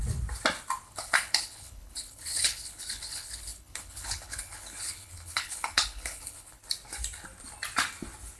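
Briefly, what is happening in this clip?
Folded paper gift box being handled: irregular rustling, crinkling and small clicks of paper as its flaps are pressed and worked.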